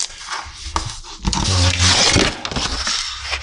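Hands handling a sheet of watercolor paper and pressing masking tape onto it on a wooden table: rustling and scraping with small clicks, loudest about two seconds in.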